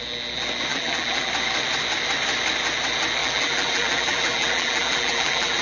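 Domestic electric sewing machine stitching a seam through pieced quilt fabric, running at an even, slow speed with a steady high whine and regular needle strokes.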